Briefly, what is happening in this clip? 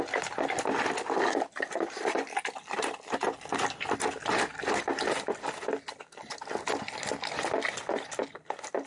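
Dog eating shredded chicken with rice and vegetables from a bowl: a quick, continuous run of chewing sounds.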